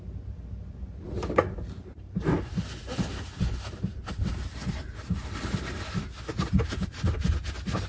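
Paper towel crinkling and rustling in gloved hands as an oil drain plug is wiped clean, a dense run of small scratchy crackles. A single knock comes just before one and a half seconds in, after a quiet start.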